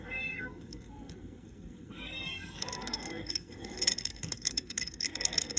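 A cat meowing twice, faintly, about two seconds apart. Light metal ticks from small hand tools follow in the second half.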